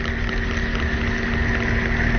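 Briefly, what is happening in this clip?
A steady mechanical drone with two held low tones over a rushing wash of noise, like a distant motor running without change.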